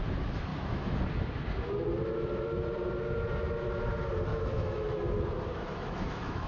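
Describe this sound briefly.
Chime whistle of a 1928 steam locomotive blowing three long blasts.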